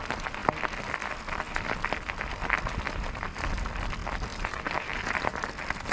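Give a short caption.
Bicycle tyres rolling over a gravel grade: a continuous dense crackle of crunching stones.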